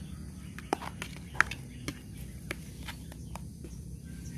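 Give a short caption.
A metal spoon scraping and tapping against a tin can and a plastic bowl as wet cat food is spooned onto rice, in scattered sharp clicks.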